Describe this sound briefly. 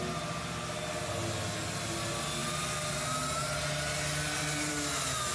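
Electric disc grinder working steel truck body panels: the motor's whine dips and recovers as the disc is pressed into the metal, over a strong grinding hiss.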